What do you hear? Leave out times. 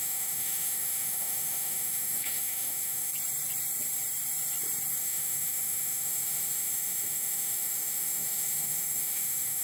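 Bathroom sink tap running steadily into the basin, with water splashing as soap lather is rinsed off a face.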